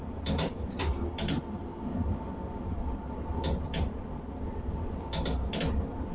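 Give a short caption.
Steel-plant machinery heard from inside an overhead crane cab.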